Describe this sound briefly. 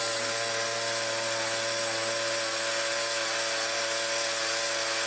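Petrol generator running steadily at constant speed, very noisy: an even engine hum with a hiss over it.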